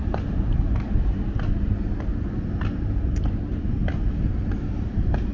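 Footsteps at a steady walking pace, about three every two seconds, over a steady low outdoor rumble.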